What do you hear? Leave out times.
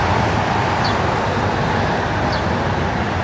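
Steady road-traffic noise.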